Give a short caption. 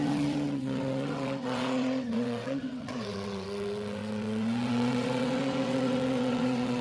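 A car doing a skid: its engine held at high revs while the tyres spin and squeal.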